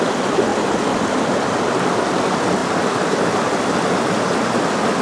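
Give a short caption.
A shallow river rushing over rocky riffles, a steady, even water noise.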